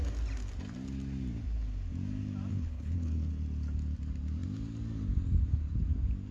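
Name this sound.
UTV engine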